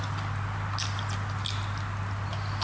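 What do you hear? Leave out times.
A person chewing a mouthful of rice and fish curry eaten by hand, with many short wet mouth clicks and smacks. A steady low hum runs underneath.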